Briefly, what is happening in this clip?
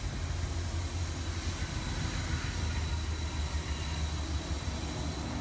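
Railroad locomotives passing under power: a loud, steady low rumble of the engines with rolling noise, and a faint high squeal above it.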